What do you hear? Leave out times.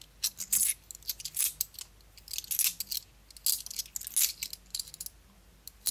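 Bimetallic £2 coins clinking against each other as they are thumbed one by one off a stack held in the hands.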